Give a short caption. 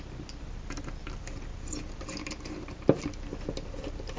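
Small screwdriver undoing the corner screws of an LED floodlight's front frame: faint scratching and small clicks as the blade works in the screw heads.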